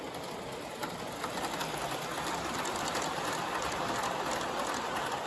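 Gauge one live steam train running past on the track, a steady mechanical rattle with scattered clicks that grows louder as the coaches pass close, about one and a half to four and a half seconds in, then eases.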